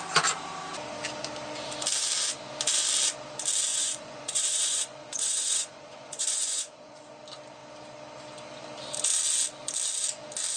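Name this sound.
arc welder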